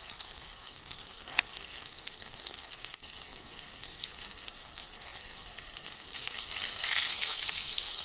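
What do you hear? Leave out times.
Fish fillets frying in hot oil in a pan over a wood fire.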